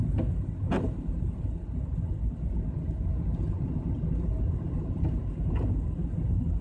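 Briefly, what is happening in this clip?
Car interior noise while driving on a wet road: a steady low rumble of engine and tyres.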